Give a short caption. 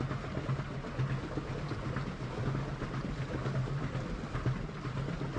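Small boat under way on calm water: a steady low motor-like hum with a constant rush of water along the hull.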